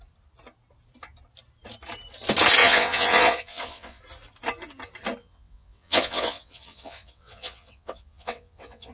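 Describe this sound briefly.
Metal clinks and scrapes from a chainsaw bar being slid into the clamp of an aluminium chainsaw mill and the clamp being worked by hand, with the saw not running.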